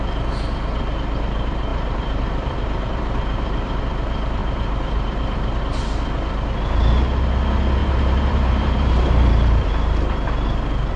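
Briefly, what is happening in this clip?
The Caterpillar diesel of a 1984 Peterbilt 362 cabover running steadily while it hauls a loaded trailer.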